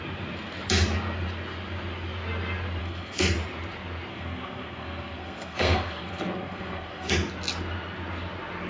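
Kitchen knife cutting through slices of peeled raw potato, the blade knocking sharply on the cutting surface four times, a couple of seconds apart, over a steady low hum.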